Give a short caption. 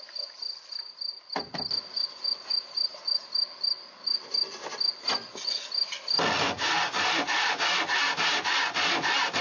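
Woodworking with a power drill.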